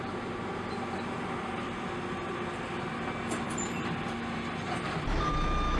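Vacuum truck engine running steadily, then getting louder about five and a half seconds in as the truck starts to reverse, with one beep of its backup alarm near the end.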